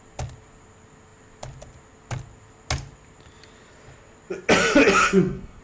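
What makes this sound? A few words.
keyboard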